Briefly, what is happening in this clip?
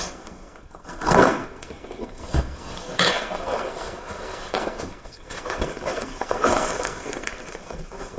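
A cardboard shipping box being handled and opened: cardboard rustling and scraping, with three sharp knocks as the box is bumped or set down.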